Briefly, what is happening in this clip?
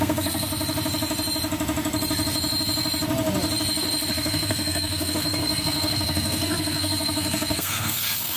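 Aerosol CVT cleaner hissing as it is sprayed into a scooter's clutch bell, over a steady machine drone with a high whine that cuts in and out.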